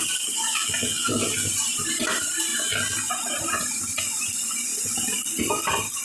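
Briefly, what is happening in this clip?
Milk tea bubbling as it boils up in a metal pot, with a ladle stirring it and a few sharp clinks of metal on the pot.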